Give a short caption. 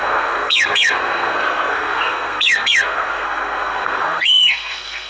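Songbirds calling.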